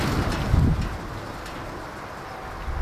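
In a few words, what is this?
crash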